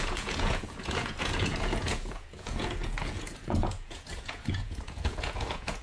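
Clear plastic bag crinkling and hard resin model parts clicking and tapping against each other as a heavy piece is worked out of its bag, with a louder knock about three and a half seconds in.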